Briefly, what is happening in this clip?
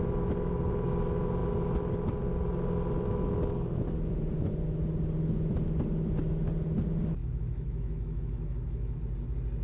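Ram pickup's Hemi V8 exhaust droning steadily while cruising, heard from the truck bed along with wind and road noise.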